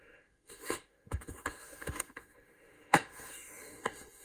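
A plastic DVD case being closed and picked up: a run of sharp clicks and knocks with light rustling, the loudest click about three seconds in.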